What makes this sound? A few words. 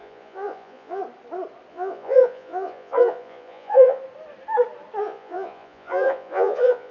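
dog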